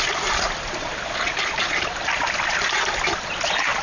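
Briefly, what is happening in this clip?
Shallow rocky stream running, with water splashing and dripping as hands scoop it up to the face and bare feet step into the shallows.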